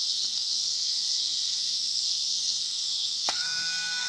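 A steady, high-pitched chorus of insects. Near the end a steady squeal of two or three pitches starts up over it.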